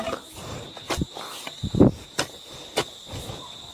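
Long-handled hoe chopping into weedy soil, a strike about every half second with the loudest about two seconds in, over a steady high drone of insects.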